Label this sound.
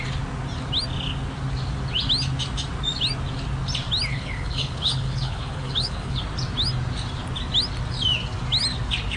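bird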